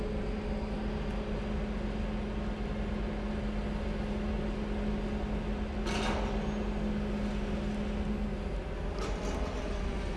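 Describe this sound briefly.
Diesel engines of two tracked demolition excavators, one a John Deere, running steadily under load.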